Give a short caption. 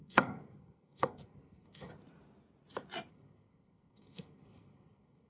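Chef's knife cutting a red bell pepper on a bamboo cutting board.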